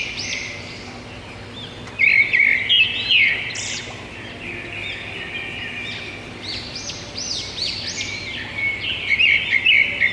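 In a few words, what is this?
bird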